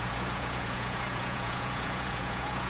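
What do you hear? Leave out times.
Fire truck engine running steadily with a deep, even hum.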